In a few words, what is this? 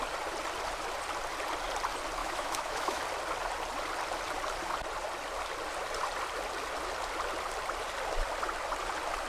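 stream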